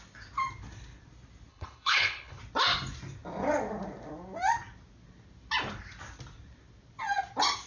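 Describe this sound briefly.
Pug puppy barking at her own reflection in a mirror: a string of short, high-pitched yips and barks.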